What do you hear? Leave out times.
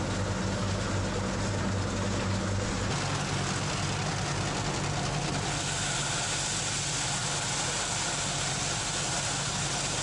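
A machine engine running steadily with a loud, constant hum.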